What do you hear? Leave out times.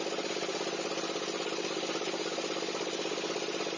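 Homemade table saw's circular blade running steadily while ripping a mahogany board lengthwise.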